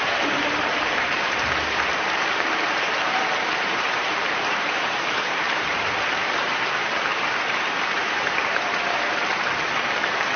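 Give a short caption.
Large audience applauding steadily in a concert hall.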